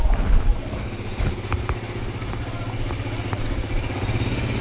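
A vehicle engine idling at a steady pitch, with a louder low rumble in the first second.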